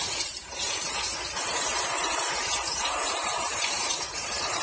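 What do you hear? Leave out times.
Kitchen tap water running into a sink while mung bean sprouts are rinsed in a plastic colander to wash off their loose hulls.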